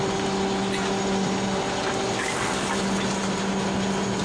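Hydraulic packer of a 1995 Ford L8000 rear-loader garbage truck cycling, a steady hum from the engine-driven hydraulics with a few sharp snaps of brush being crushed under the blade. The truck's throttle advance is malfunctioning, so the packer runs slowly at idle speed.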